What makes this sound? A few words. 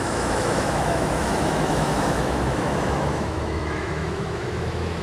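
traffic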